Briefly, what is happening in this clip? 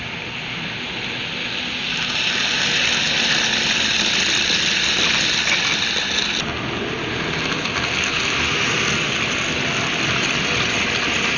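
N scale model freight train rolling past close by: a steady rattling rush of small wheels on the rails.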